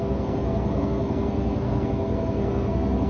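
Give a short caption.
Steady low machinery hum aboard a motor yacht, with several held tones over a rumble.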